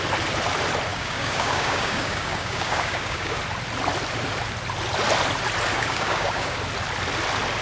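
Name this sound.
ambient noise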